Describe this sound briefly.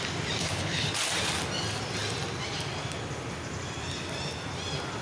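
Leafy tree branches rustling as a baby long-tailed macaque climbs through them, in two short bursts.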